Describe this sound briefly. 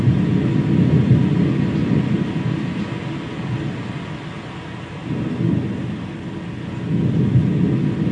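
Low rumbling from a video-art soundtrack played over a lecture hall's speakers.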